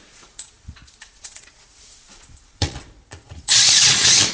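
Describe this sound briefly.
Power drill driving screws into a kitchen cabinet.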